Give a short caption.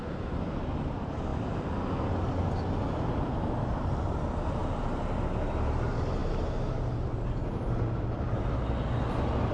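Road traffic going by: cars and a heavy vehicle running past.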